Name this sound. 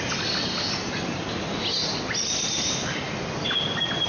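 insects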